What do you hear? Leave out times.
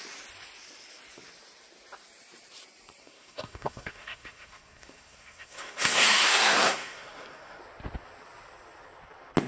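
Tai Pan First Blood III firework rocket going off. The fuse hisses and crackles.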